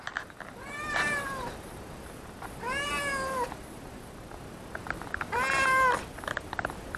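Domestic cat meowing three times, about two seconds apart, each meow rising and then falling in pitch; the third is the loudest. A few faint clicks fall between the calls.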